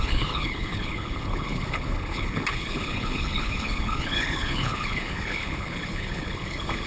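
Big-game fishing reel's drag whining in slow rising and falling swells as a hooked southern bluefin tuna pulls line against a light drag setting, over a steady wash of wind and sea noise.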